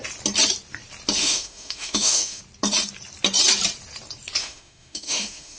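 Steel spatula scraping and stirring a dry mix of fox nuts, peanuts and coconut in a kadhai as it roasts with turmeric, in repeated, irregular scraping strokes.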